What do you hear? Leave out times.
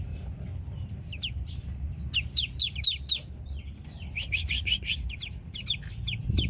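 Newly hatched ducklings peeping in quick runs of high chirps, with short breaks between runs.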